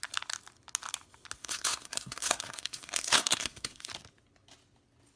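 A 2020 Bowman card pack's foil-lined wrapper being torn open at its crimped seal and crinkled: a dense crackling that stops about four seconds in.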